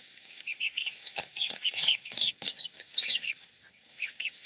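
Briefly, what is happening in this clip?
A group of turkey poults peeping in many short, high chirps. Frequent sharp taps close to the microphone are mixed in.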